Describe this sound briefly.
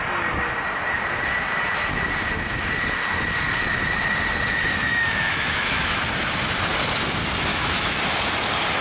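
Boeing 747-400ER's four turbofan engines landing: a steady jet roar with a high whine that slides down in pitch. The roar swells after touchdown, in the way of engines spooling up in reverse thrust for the rollout.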